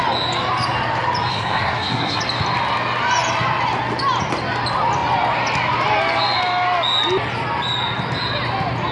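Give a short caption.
Busy indoor volleyball hall: many overlapping voices of players and spectators calling out, with scattered ball hits and bounces from the courts, over a steady low hum of the hall.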